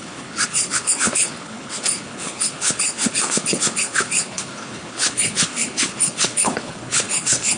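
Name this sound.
air blower bulb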